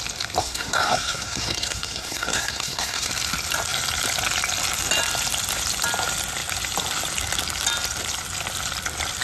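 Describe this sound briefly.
Potato wedges frying in hot oil in a metal pot, a steady sizzle. A knife clinks and scrapes against the pot now and then as the wedges are turned.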